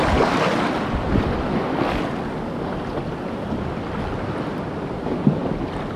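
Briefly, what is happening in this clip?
Small waves washing and breaking over shoreline rocks, swelling a few times, with wind buffeting the microphone.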